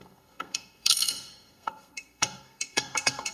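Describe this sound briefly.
Metal camshaft gear being worked out of a 1986 Briggs & Stratton 5 hp flathead's crankcase, its teeth clicking and clinking against the crankshaft gear.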